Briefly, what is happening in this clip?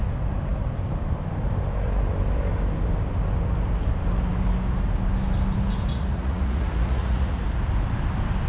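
City road traffic heard from a moving bicycle, with wind on the microphone: a steady low rumble with passing cars.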